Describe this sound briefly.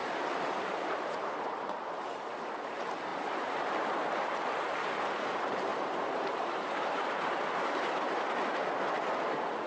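Ocean surf.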